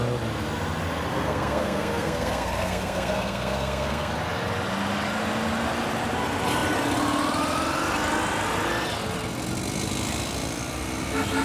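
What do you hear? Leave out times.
A column of classic NSU cars (Sport Prinz and NSU 1000-type saloons) pulling away one after another, their small air-cooled rear engines rising in pitch again and again as each car accelerates past.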